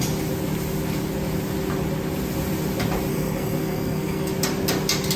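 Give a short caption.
Steady low hum of commercial kitchen machinery, with tortilla chips deep-frying in oil under it and a few light clicks of kitchen utensils.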